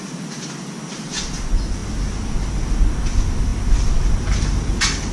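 Low, gusty rumble of wind buffeting the microphone for a few seconds, starting about one and a half seconds in, with a single sharp click near the end.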